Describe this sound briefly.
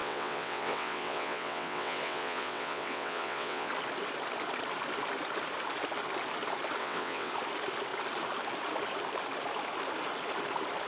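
Water of a small stream pouring steadily over a low drop of leaves and sticks, a constant rushing splash.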